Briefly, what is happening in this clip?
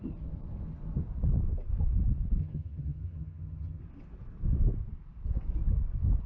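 Wind buffeting the microphone in uneven gusts, with water slapping at a small boat's side and scattered short knocks and splashes as a hooked shark is brought to a landing net.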